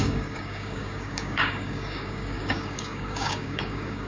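A metal spoon stirring and tapping in a plastic tub of liquid ice cream mix as food colour is worked in. It makes a few light, sharp clicks, the loudest about one and a half seconds in, over a faint low hum.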